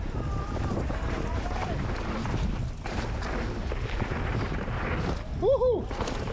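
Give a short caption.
Wind buffeting the microphone, a steady low rumble throughout.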